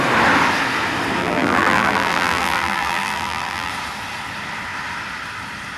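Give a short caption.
Road traffic.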